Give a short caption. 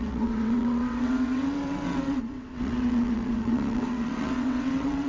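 Ford GT40's V8 engine heard from inside the cockpit at racing speed, its note climbing under throttle and dropping back on lifts and gear changes, over a steady low rumble from the road.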